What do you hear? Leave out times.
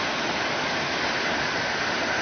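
Steady rush of a fast, rocky river running white over boulders, a dense, even noise.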